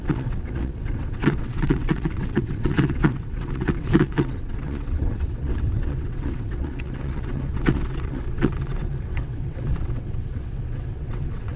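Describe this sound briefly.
A bicycle rolling over a brick-paver path, with a steady low rumble and many irregular clicks and rattles from the bike.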